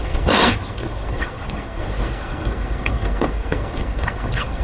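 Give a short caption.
Close-miked eating of spicy laksa noodle soup with squid: steady chewing with many small wet mouth clicks, and broth sipped off a spoon.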